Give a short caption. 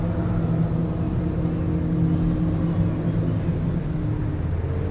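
Traffic crossing a steel truss bridge overhead.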